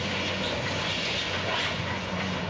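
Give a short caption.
Diesel engines of Bobcat skid-steer loaders running steadily, with a couple of faint knocks.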